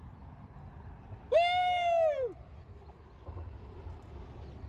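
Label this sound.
shout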